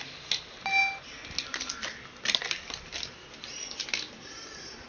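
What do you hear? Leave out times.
Plastic crackling and clicking in quick irregular bursts as a cocker spaniel puppy chews and plays with it.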